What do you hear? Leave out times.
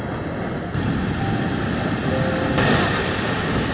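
Sea surf: waves breaking and washing up on a beach. The sound changes abruptly several times.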